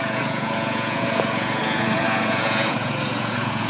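Radio-controlled model speedboats running steadily across the water, a thin steady motor whine over a hiss of water.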